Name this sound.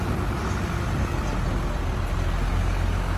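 dump truck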